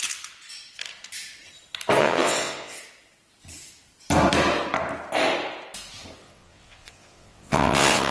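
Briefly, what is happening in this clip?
Small hammer tapping in repeated short bouts of quick strokes, with pauses between. It is setting the nails and the lead came tight around the glass of a leaded-glass panel pinned to a wooden workbench.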